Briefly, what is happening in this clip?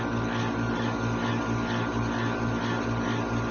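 Lab slot die film coater running mid-coat: a steady machine hum from its drive motors and built-in vacuum pump.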